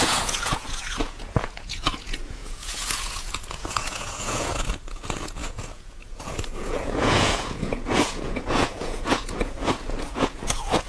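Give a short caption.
Close-miked crunching of soft white ice being bitten and chewed, with a metal scoop digging and scraping through a heaped mound of it; a dense crackle of small crunches throughout, thickening at intervals.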